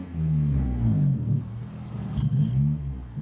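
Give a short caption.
9th-gen Honda Civic Si engine running at low speed, its pitch rising and falling with light throttle changes, with a few sharp clicks.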